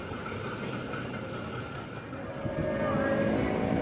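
A passenger train's rumble fading as it rolls away. From about two and a half seconds in, the steady drone of a CC201 diesel-electric locomotive's engine grows louder as it approaches.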